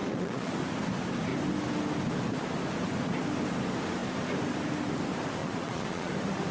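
Passenger ferry under way: a steady rush of water along the hull and wind over the microphone, with a low hum from the ship's engine underneath.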